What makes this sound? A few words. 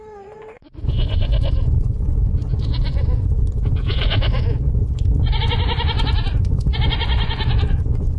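livestock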